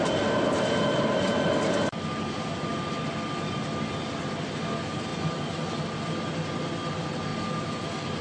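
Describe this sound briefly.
Large engine lathe running, its tool cutting a spinning steel workpiece with a dense crackle of chips over the machine's drone.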